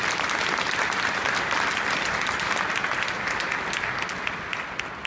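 Stadium crowd applauding, many hands clapping at once, dying down near the end.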